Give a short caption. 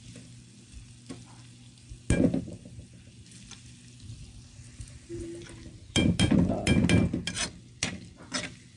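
A metal spoon repeatedly scrapes and clinks against a metal wok while stirring chopped meat frying in it, in irregular strokes.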